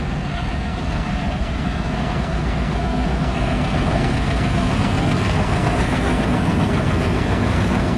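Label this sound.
diesel locomotive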